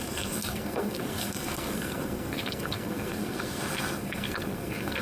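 A man biting into and chewing a slice of pizza: faint, scattered mouth clicks and small wet smacks, with a sharper click near the end.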